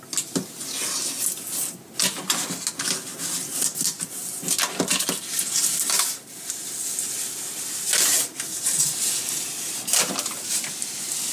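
Transparent transfer tape being peeled slowly down off a sheet of self-adhesive vinyl on a wall, crackling unevenly with scattered sharp ticks as the adhesive lets go.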